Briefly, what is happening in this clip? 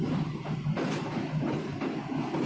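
Passenger train coach rolling along the track, heard from its open doorway: a steady rumble with a low hum, broken now and then by sharp clacks and knocks from the wheels and running gear.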